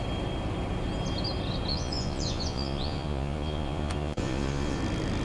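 Steady low rumble of a diesel locomotive idling, with a thin high whine held over it. Small birds chirp during the first three seconds, and the sound drops out for an instant a little over four seconds in.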